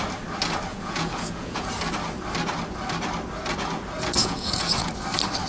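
Inkjet printer printing a page: the print carriage shuttles back and forth in a steady repeating pattern, with two sharper clacks about four and five seconds in as the paper is advanced and pushed out.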